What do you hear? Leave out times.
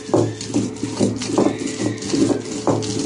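Stone roller rolled back and forth on a flat grinding stone (ammi kal), grinding tamarind into dried red chili paste for chutney.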